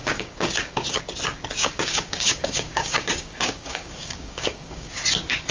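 A deck of Light Seer's Tarot cards being shuffled hand to hand: a quick, irregular run of soft card slaps and flicks that thins out near the end.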